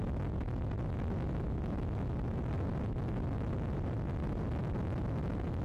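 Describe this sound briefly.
Steady, loud wind rush on a helmet-mounted microphone at about 140–150 km/h, over a Yamaha R15M's 155 cc single-cylinder engine held flat out in sixth gear near its top speed.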